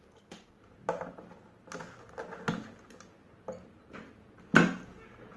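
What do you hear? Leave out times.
Irregular clicks and knocks of hands and tools handling a sandwich maker's plastic housing.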